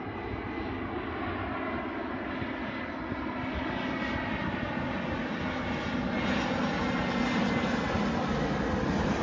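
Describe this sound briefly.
Airbus A320 jet airliner on landing approach, its engines' roar and high whine growing steadily louder as it comes in low, the whine slowly dropping in pitch.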